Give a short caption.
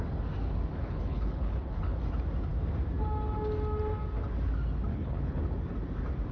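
WDG-3A diesel locomotive's 16-cylinder ALCO engine running with a steady low rumble as it hauls a passenger train past, coaches rolling on the rails.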